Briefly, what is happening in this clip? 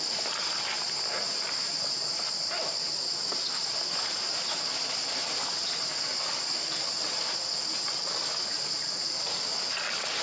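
A steady, high insect drone on two even pitches.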